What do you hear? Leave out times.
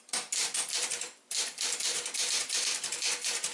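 Brother-built Sears Achiever manual portable typewriter being typed on: rapid runs of key and typebar strikes with a few short pauses.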